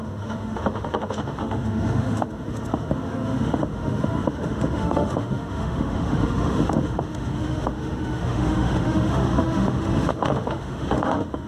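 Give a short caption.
Engine and road noise from inside a moving vehicle, with wind noise and frequent short knocks and rattles over the road surface.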